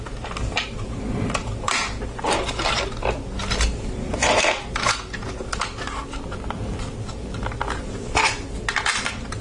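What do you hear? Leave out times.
Plastic Lego pieces clicking and clattering as they are handled and pressed onto a build.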